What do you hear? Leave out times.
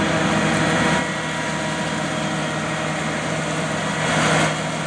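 John Deere 8360RT track tractor's diesel engine running steadily as it pulls a 40-foot planter. It grows gradually louder as the tractor approaches.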